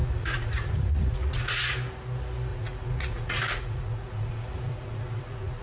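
A sand-casting flask being lifted off its packed casting sand over a metal tray. A few short scrapes and knocks, the strongest about one and a half seconds in, over a steady low hum.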